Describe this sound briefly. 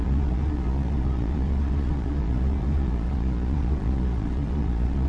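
Steady low mechanical hum heard inside an enclosed gondola of La Grande Roue de Montréal Ferris wheel. A deep, even drone carries a few fainter steady tones above it, unchanging throughout.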